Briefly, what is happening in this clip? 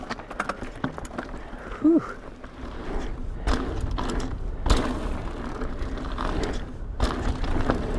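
Ibis Ripmo mountain bike rattling along a rocky trail: a buzzing, ratchet-like mechanical clatter from the bike, broken by many sharp clicks and knocks as the wheels hit stones.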